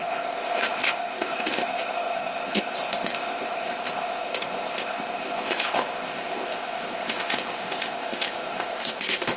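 Scattered light clicks and taps of a screwdriver and hands on a laptop's plastic and metal case, with a quick cluster of louder knocks near the end as the laptop is turned over, over a steady faint hum.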